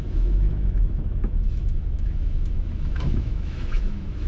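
Steady low rumble of a motor vehicle.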